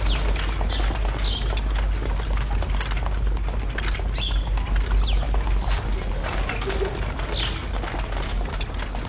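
Short bird chirps every second or two over the quick, overlapping footsteps of a group walking on stone paving.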